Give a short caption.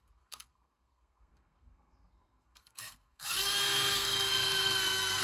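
A few faint scattered clicks.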